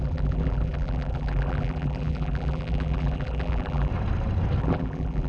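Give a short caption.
Rabeta, a small longtail outboard motor, running steadily as it pushes a small passenger boat across the lake.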